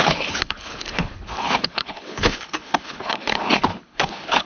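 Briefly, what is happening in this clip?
Crossblades short skis scraping and clattering over hard, groomed snow, with ski-pole tips striking the crust.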